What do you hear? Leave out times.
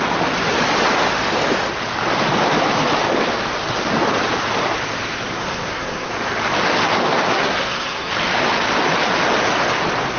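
Small waves breaking and washing up over a sandy beach.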